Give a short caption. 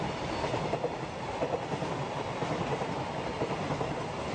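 Container freight train's wagons rolling past on the rails: a steady rumble of wheels on track.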